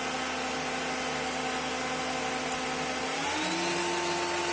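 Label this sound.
vacuum cleaner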